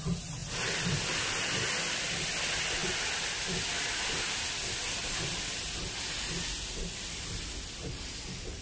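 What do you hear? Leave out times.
C58 steam locomotive moving slowly past, with regular low chuffs throughout.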